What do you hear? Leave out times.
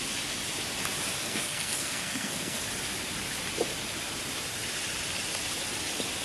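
Steady hiss of street ambience on a wet day.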